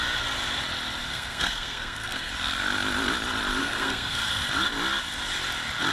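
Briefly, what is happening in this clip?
Motocross dirt bike engine, heard from on board, revving up and dropping back again and again as the rider works the throttle and gears around the track, with wind rushing over the microphone.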